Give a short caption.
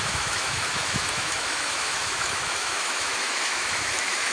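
Shallow stream rushing steadily over stones and gravel.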